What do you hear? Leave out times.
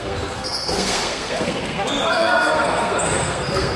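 Basketball being dribbled and bouncing on a hardwood gym floor, with repeated sneaker squeaks and players' voices calling out. Everything echoes in a large gymnasium.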